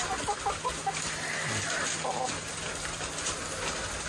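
Domestic hens clucking softly in a few short notes, with steady rain in the background.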